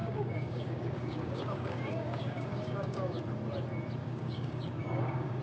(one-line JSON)
{"title": "Lithuania - Middle of the Harbour", "date": "2016-07-26 18:05:00", "description": "Recordist: Saso Puckovski\nDescription: Middle of the harbour between a restaurant and a crane. Harbour bell, wooden boats crackling and tourists passing by. Recorded with ZOOM H2N Handy Recorder.", "latitude": "55.30", "longitude": "21.01", "timezone": "Europe/Vilnius"}